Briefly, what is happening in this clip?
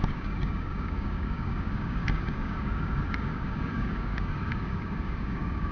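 Wind buffeting the microphone of a camera hung from a kite line: a steady low rumble.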